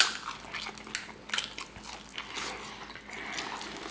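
Close-miked eating sounds: biting into corn on the cob and chewing boiled seafood, with irregular sharp mouth clicks, the loudest just after the start.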